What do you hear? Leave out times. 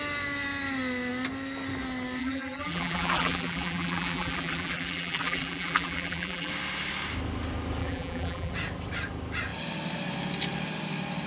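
Two-stroke chainsaw running at high revs.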